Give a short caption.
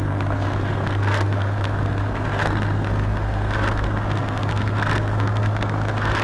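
A car driving at a steady speed: a constant low engine drone under heavy, rough wind rumble on the microphone.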